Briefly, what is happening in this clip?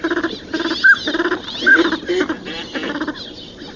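Recorded calls of teal and another wild duck, played as a night-hunting lure.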